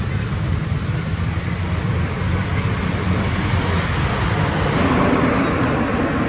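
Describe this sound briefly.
Outdoor ambience.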